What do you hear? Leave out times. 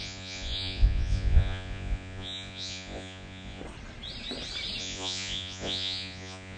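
Small birds chirping in repeated clusters of short, high calls.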